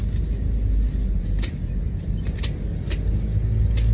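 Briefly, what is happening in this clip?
Tall grass and weeds being pulled up by hand.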